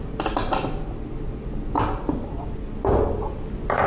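Metal mounting bracket being handled and tightened on a table: scattered clicks and knocks of metal parts. There is a quick run of clicks under a second in and a louder knock about three seconds in.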